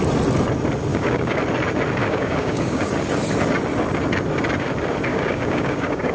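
Wind rushing over the microphone of a moving motorcycle, over the steady running of its engine and tyres on the road.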